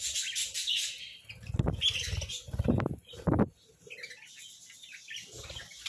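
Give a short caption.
Budgerigars chirping and warbling in a busy, high chatter, with short bursts of wing flapping scattered through it.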